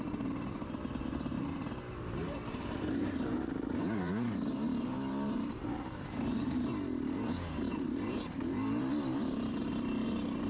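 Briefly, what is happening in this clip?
Enduro dirt bike engine revving up and down over and over as the throttle is worked on and off.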